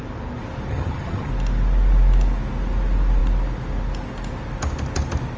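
Scattered clicks of a computer mouse and keyboard, with a quick cluster of clicks near the end. A low rumble swells and fades in the first half, over a steady background hum.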